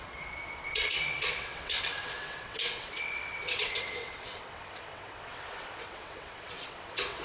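A handle being fitted to a painted beer bucket: a series of sharp metallic clanks and clicks, about six spread irregularly, some followed by a short ringing tone.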